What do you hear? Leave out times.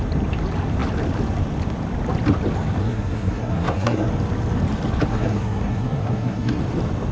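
Wind buffeting the microphone and water washing and splashing around a boat under way on choppy water.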